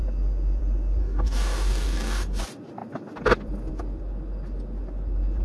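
Handling sounds of breading chicken strips. A brief rustle, hands working in a bowl of flour, comes about a second in, and a single sharp click of a fork against a plastic container follows just past halfway, over a low steady hum.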